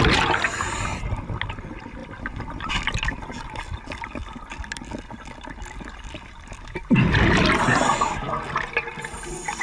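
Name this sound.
diver bubbles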